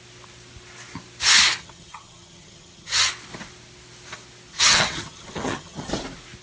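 A Basenji playing on a bed: four short hissing bursts a second or two apart, then soft thumps and rustling of the bedding about five to six seconds in.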